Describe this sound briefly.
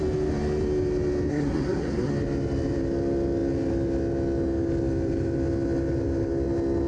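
Superbike engine at high revs on track, heard on board over rushing air.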